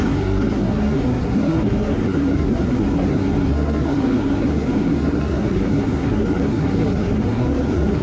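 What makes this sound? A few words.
bus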